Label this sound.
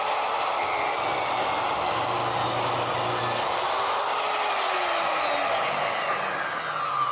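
chop saw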